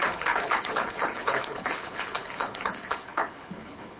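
Audience applauding with hand claps, the clapping thinning and dying away about three and a half seconds in.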